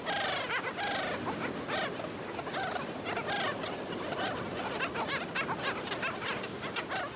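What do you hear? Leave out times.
A colony of black skimmers calling without pause: a dense chorus of short, barking yaps.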